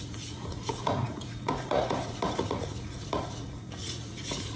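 Dough being mixed in a bowl with a silicone spatula: a run of sharp knocks and scrapes of the spatula against the bowl, most of them between about one and three and a half seconds in, then softer stirring.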